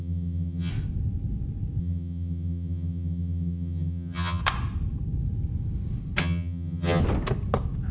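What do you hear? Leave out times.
Scattered knocks and clicks over a low steady rumble.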